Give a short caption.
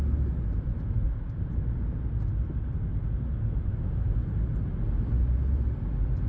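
Steady low rumble of road and engine noise heard inside a car's cabin while driving, with the sound mostly in the deep bass and no distinct events.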